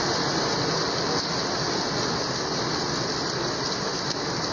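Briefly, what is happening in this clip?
Heavy rain falling steadily on wet, muddy ground.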